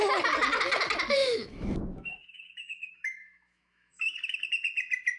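Children laughing for about two seconds, then a recording of an eagle's call: two bouts of rapid, high-pitched piping notes that step down in pitch.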